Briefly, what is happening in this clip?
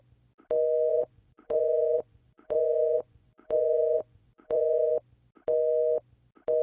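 Telephone busy signal.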